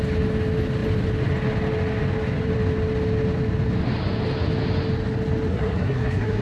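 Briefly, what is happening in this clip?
AVE high-speed train heard from inside, running at speed: a continuous low rumble and rushing noise with a steady humming tone that drifts slightly up in pitch.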